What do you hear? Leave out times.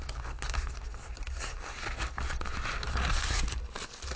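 Paper banknotes rustling and a clear plastic binder envelope crinkling as cash is counted out and stuffed into it, with a few sharp clicks and handling knocks.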